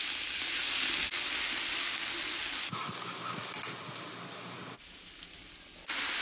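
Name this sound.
frying pan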